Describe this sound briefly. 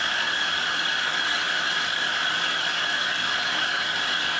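Benchtop milling machine running.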